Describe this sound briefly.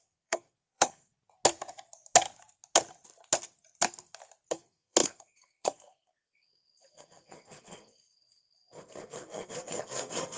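About a dozen sharp knocks.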